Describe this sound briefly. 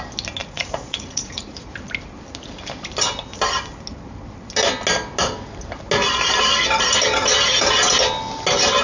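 Wire whisk stirring melting clarified butter in a stainless steel saucepan, its tines making quick, light clicks and scrapes against the metal.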